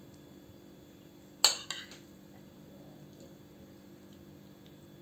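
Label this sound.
cutlery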